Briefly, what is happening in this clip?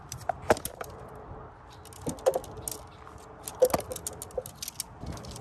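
Tent pole sections clacking and rattling against each other as they are pulled apart and gathered into a bundle: a string of sharp clicks coming in quick clusters, with a few louder clacks.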